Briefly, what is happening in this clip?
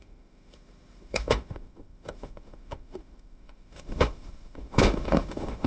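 Hands fitting small parts onto a plastic Tomica Buzz Lightyear spaceship storage case. Irregular clicks, taps and light rustling.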